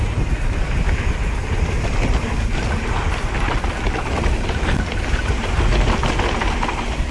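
Specialized mountain bike rolling fast down a dirt trail: steady wind buffeting on the bar-mounted microphone over the rumble of knobby tyres on dirt, with light rattles from the bike.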